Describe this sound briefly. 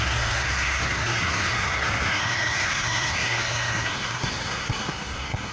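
A motor vehicle going by.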